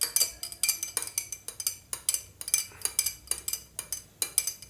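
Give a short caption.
Flat stirring sticks knocking and scraping against the inside of two glass tumblers of soapy water as they are stirred.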